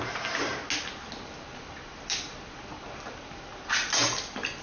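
Eating boiled lobster by hand: a few soft clicks and smacks of fingers picking meat from the shell and mouth sounds, with a louder cluster about four seconds in as food goes to the mouth.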